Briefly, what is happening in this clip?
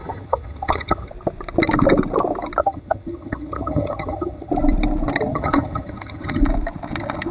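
Water sloshing and splashing against a camera's sealed underwater housing as a dog paddles next to it, muffled by the housing. Sharp knocks and clicks on the housing come at irregular intervals.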